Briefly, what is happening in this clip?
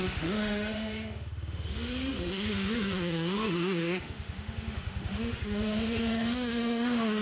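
Youth dirt bike engines revving up and down as the bikes ride past on a dirt race track, the pitch climbing and dropping over and over with throttle and gear changes.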